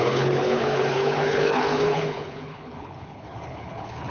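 Monster truck engine revving hard for about two seconds, then easing off to a lower, quieter running before picking up again near the end.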